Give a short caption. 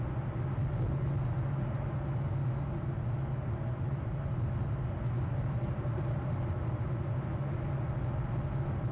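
Steady, loud low rumble with a hiss above it, unbroken and unchanging.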